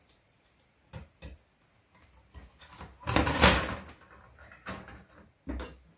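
Coiled copper-nickel brake pipe being handled on a wooden worktop: a few light knocks, and a scraping, rustling stretch in the middle that is loudest about three and a half seconds in.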